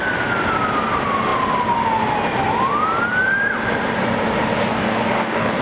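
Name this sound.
siren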